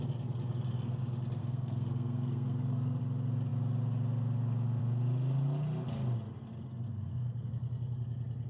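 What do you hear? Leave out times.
A few clicks and knocks.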